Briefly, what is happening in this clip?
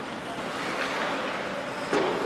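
Youth ice hockey game: a steady wash of skates scraping the ice.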